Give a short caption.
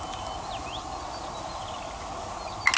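Mussel shells and pearls being handled.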